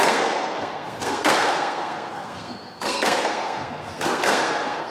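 Squash rally: four pairs of sharp cracks, each a racket strike on the ball followed a fraction of a second later by the ball smacking the wall, with the hits ringing on in the enclosed court. A brief high squeak comes near the middle.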